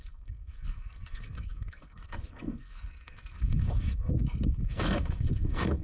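Wind buffeting the microphone over water lapping against a small boat's hull, getting louder a little past halfway through. Two short, sharp noises come near the end.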